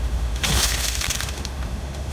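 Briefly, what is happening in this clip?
Light scratching, clicking and rustling of a common brushtail possum clambering over tree bark and leaves.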